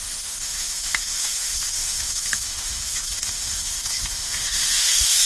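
Bacon rashers frying in a small pan: a steady sizzle with a few faint crackles, a little louder from about four and a half seconds in.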